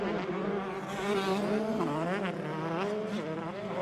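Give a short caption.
Several 125cc two-stroke motocross bike engines revving hard at once, their pitch rising and falling as the riders work the throttle and shift through the gears.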